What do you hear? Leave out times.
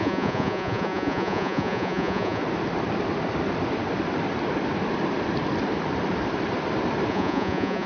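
Steady rush of river water running through rocky rapids.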